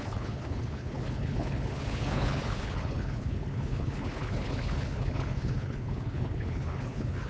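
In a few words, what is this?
ocean waves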